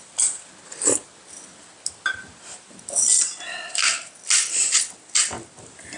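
Handheld pepper grinder being twisted, its grinding mechanism crunching peppercorns in short, gritty clicks that come in quick runs through the middle and second half.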